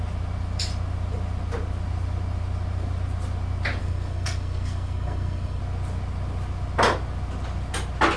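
Small plastic quick-release bar clamps being released and gathered up by hand: scattered clicks and clacks, then a louder clatter of clamps knocking together in the last two or three seconds, over a steady low hum.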